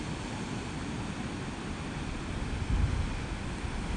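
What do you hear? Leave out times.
Wind buffeting the microphone over the steady wash of surf.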